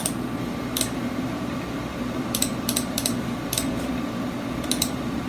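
Computer mouse button clicking: a scattered series of short, sharp clicks, some in quick pairs, as the Control Panel list is scrolled and the Rocket's Master Switch is clicked off. A faint steady hum sits underneath.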